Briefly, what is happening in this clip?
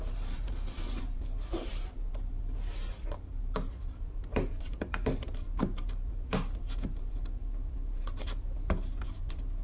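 Hands handling a cardboard product box: scattered taps and clicks of fingers on the cardboard, and stretches of cardboard sliding and rubbing as a white inner box is slid out of its printed outer sleeve.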